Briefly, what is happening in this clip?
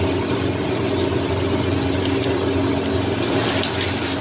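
Metal clinks and scrapes of a steel plate and a slotted steel spatula against an iron kadhai, with a brief sizzle as whole spices and cumin go into hot mustard oil.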